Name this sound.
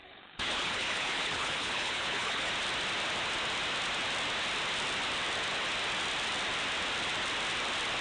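radio static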